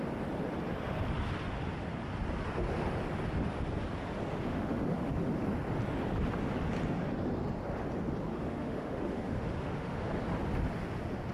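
Whitewater rapid rushing and splashing around a kayak, heard from the boat: a loud, steady churn of white water.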